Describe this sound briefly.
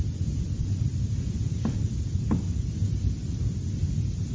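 Steady hiss and low hum of recording background noise.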